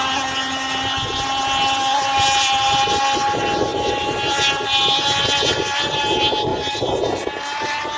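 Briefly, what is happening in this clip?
Fully modified Redline Zenoah two-stroke petrol engine of an Insane Cat Gen 2 RC speedboat running flat out with a steady high-pitched whine.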